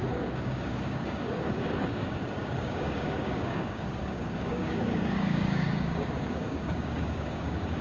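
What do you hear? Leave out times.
Steady road and engine noise of a vehicle driving along a highway, heard from on board.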